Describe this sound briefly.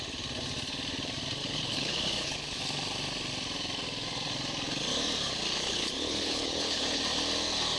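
KTM dirt bike engine running at low speed on a slippery trail, its revs rising and falling as the throttle is worked, over a steady rush of noise.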